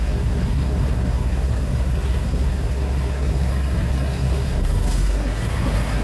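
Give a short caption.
Heavy diesel machinery running steadily on a construction site, a low drone.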